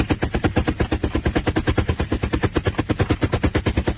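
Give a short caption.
A machine gun firing long automatic bursts.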